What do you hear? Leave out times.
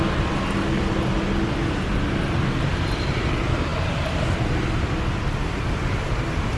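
Steady rumble of street traffic.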